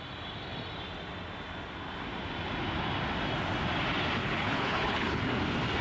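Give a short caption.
Boeing 777-300ER's GE90 turbofan engines whining and rushing as the airliner comes in to land and touches down.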